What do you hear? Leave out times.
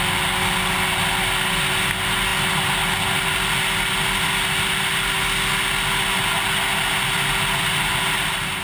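Yamaha FZ1 motorcycle's inline-four engine under way, heard with a loud rush of wind.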